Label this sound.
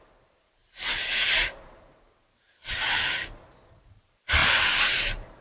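breathing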